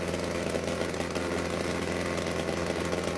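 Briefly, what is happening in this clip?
Small engine of a homebuilt single-seat helicopter running steadily just after starting, a rattly mechanical drone.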